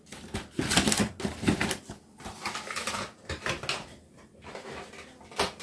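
A cardboard box of cling film being picked up and handled: irregular rustling with sharp taps and clicks.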